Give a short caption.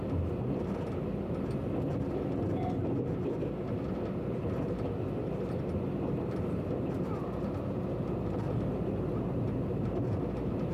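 Steady running noise heard from inside a car of a Tobu 100 series Spacia limited-express train as it travels.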